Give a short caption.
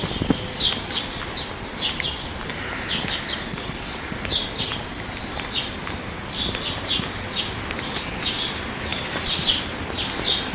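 Small birds chirping steadily in quick repeated short notes.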